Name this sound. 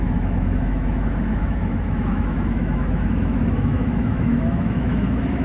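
bus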